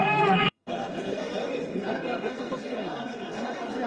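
A single voice talking is cut off abruptly less than a second in, followed by the chatter of a crowd, many people talking at once in a large room.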